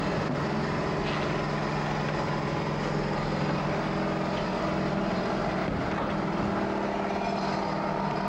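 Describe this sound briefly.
Steady low mechanical hum.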